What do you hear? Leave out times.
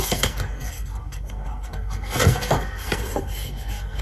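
Soft rustling and light taps of a paper greeting card being handled and opened.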